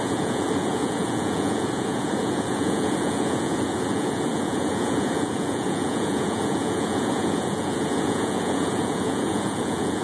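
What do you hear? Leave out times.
Aircraft engine and rushing air, a steady drone heard from inside the cabin in flight.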